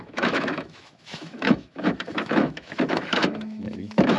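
Hard plastic clunks, clicks and sliding of an 80V lithium-ion battery pack being released and lifted out of its slot in a Greenworks battery snowblower's battery compartment, a string of separate knocks.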